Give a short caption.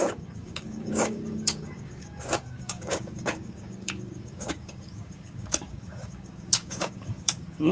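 Eating sounds from hand-eating: a string of short, sharp lip smacks and mouth clicks as bits of food are picked up with the fingers and eaten, over a low steady hum.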